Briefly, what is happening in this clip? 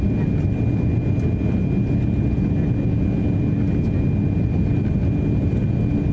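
Airbus A340-600 cabin noise on final approach, heard from a window seat behind the wing with the flaps extended: a steady, loud roar of airflow and engines. Through it run a low hum and a thin high whine that stay level.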